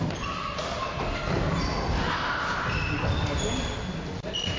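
A football being kicked and thudding off the walls and wooden floor of a squash court, with short squeaks of shoes on the floor and players' voices echoing around the court.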